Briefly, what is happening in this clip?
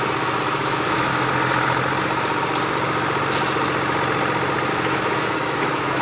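Tractor engine running steadily as it powers a rear-mounted backhoe digging and dumping soil, the engine note swelling slightly a few times.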